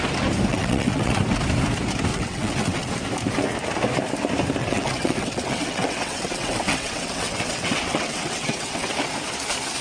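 Twin-shaft shredder's toothed cutters crushing and tearing a metal-framed plastic sign panel: a dense run of cracking and crunching plastic over the machine's grinding.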